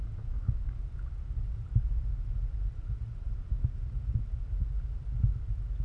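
Muffled low rumbling on the camera's microphone with soft, irregular thumps, as donkeys nuzzle and feed right at the camera.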